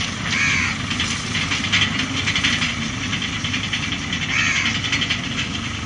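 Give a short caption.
Tractor engine running steadily while pulling a straw rake, growing slightly fainter as it moves away.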